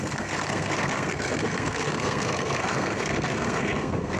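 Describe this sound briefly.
Pickup truck driving along a sandy dirt road, heard from its bed: a steady rush of tyre and grit noise with a low engine hum beneath and scattered small crackles.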